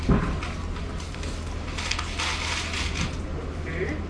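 Outdoor market background: a steady low rumble, a single sharp thump about a third of a second in, and rustling, crinkling noise around the middle.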